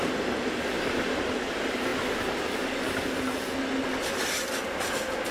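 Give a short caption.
Freight train of tank wagons rolling past: a steady rumble of wheels on rail with occasional clicks and a faint steady tone.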